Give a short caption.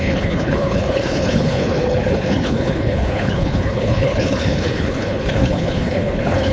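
CSX double-stack intermodal freight cars rolling past: a steady rumble and clatter of steel wheels on rail, with a steady squealing tone from the wheels running through it.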